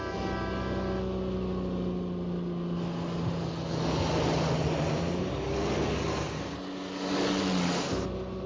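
Sports car engines driving at speed, heard as a steady engine drone with road and wind noise. The engine note shifts partway through, and the road noise swells twice.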